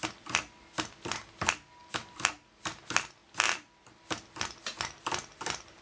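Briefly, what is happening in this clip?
Clan 0.24cc side-port model diesel engine being flicked over by hand at the propeller.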